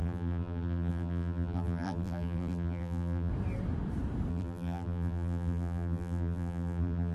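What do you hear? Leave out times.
Car cabin noise while driving.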